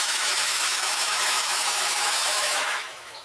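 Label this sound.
power drill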